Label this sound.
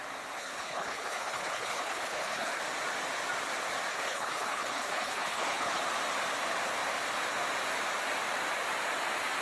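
waterfall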